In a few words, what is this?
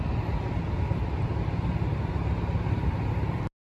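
truck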